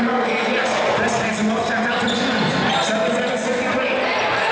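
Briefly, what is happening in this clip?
Basketball bouncing on a hardwood gym floor during play, amid many voices of players and spectators echoing in a large hall.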